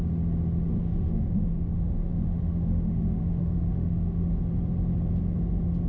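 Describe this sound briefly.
Semi-truck engine and road noise heard from inside the cab while driving.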